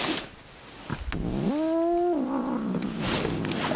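Domestic cat giving a single meow near the middle, about a second long, rising at the start, holding, then trailing off lower. A sharp click comes just before it.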